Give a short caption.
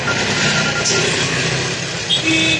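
Road traffic passing close by, swelling and fading as vehicles go past, with scattered sharp clicks and knocks from handling wires and tools.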